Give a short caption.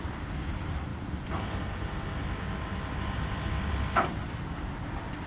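Kis Wash commercial front-loading washing machine tumbling a load of bedding during a 60°C colour wash: a steady low rumble from the turning drum, with a few short knocks.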